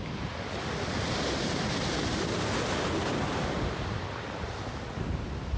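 A wave washing up a pebble beach: a hiss that swells from about a second in, peaks around two to three seconds in, then fades. Low rumble of wind on the microphone underneath.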